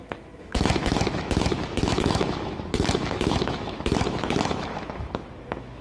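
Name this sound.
fireworks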